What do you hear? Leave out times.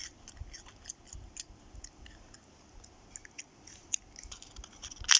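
A child biting and chewing crispy keropok ikan losong (Terengganu fish cracker) close to the microphone: a steady run of small crunching clicks, with a few louder crunches scattered through.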